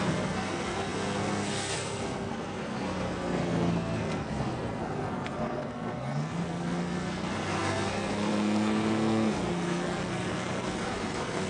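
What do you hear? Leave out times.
GMC Syclone's turbocharged 4.3-litre V6, heard from inside the cab under hard acceleration on a race track. The engine note rises, drops at each upshift and builds again several times, over steady wind and tyre noise.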